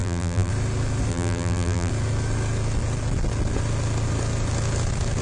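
ATV engine running with a steady, loud low hum, picked up by a camera mounted on the bike.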